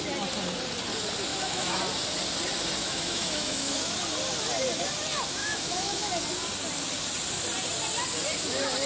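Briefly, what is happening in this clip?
Floor-standing spark fountains shooting sparks.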